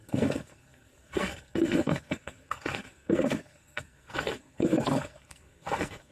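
A wet cast net being pulled and sorted by hand in a wooden canoe: a string of short, irregular rustles and knocks, about ten in all.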